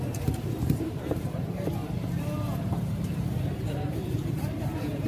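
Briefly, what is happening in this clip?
A large knife chopping and slicing fish on a wooden chopping block, with sharp knocks at irregular intervals as the blade hits the wood. Behind it is the chatter of a busy market crowd and a steady low rumble.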